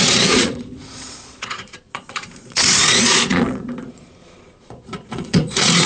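Power drill running in three short bursts, about three seconds apart, typical of backing out screws to take panelling off a wall.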